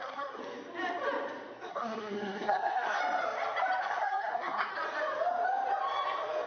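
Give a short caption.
Several people laughing, with bursts of chuckling and snickering that overlap, and a few murmured words mixed in.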